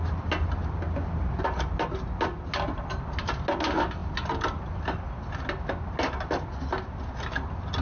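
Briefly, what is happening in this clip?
Thin sheet-metal control cabinet of a Dyna-Glo RMC-95 kerosene heater clicking, tapping and rattling irregularly as it is worked down into place on the heater's base.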